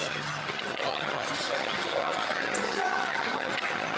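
Background chatter of people talking at a distance, with a sharp click near the end.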